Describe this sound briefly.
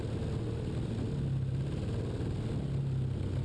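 Large-scale gas engine of a 60% RC Piper Cub, heard from a camera mounted on the cowl, running steadily through a descent and landing approach, its note shifting a little as the throttle changes, with propeller wash and wind over the microphone.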